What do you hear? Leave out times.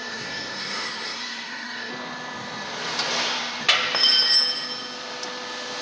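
Sawdust block press machine running, a steady motor hum with a few swells of noise.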